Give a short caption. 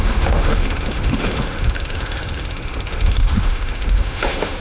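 Mountain bike being ridden along a dirt singletrack: a low steady rumble of the tyres and riding, with the ticking of the rear hub's freewheel and scattered sharp knocks and rattles of the bike as it goes over bumps.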